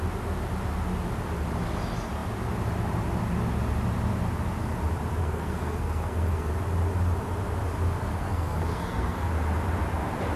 Berliner Vorstadt, Potsdam, Deutschland - Garage